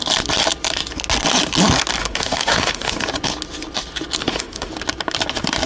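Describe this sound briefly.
Foil wrapper of a trading-card pack being torn open and crinkled by hand.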